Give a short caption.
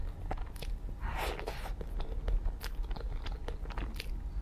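Close-miked biting and chewing of a soft cream-topped pastry slice: wet mouth sounds with many small irregular clicks and smacks.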